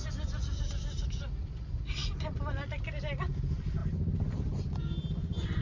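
Steady low rumble of a car's engine and tyres heard from inside the cabin while driving in traffic, with brief talk in the middle.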